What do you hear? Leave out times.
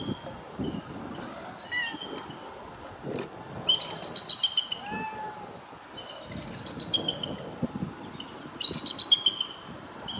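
Bald eagles calling.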